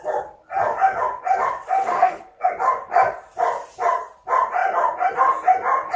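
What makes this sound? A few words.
dog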